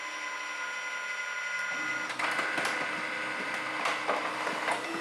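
Canon MF113w laser multifunction printer running a copy job: a steady motor whir with several thin high tones. About two seconds in, a lower hum and a few sharp clicks join it as the sheet is fed through. Relatively quiet.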